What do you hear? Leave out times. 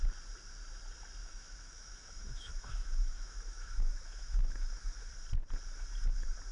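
Water splashing and sloshing in a shallow stream as a person wades through it.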